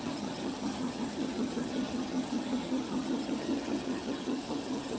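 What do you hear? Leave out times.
G-scale model train running on the track close by: a motor whir with the quick, even clatter of its wheels over the rails.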